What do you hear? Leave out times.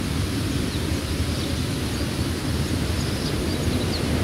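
Rural outdoor ambience: a steady low rumble of wind on the microphone with faint, scattered high chirps.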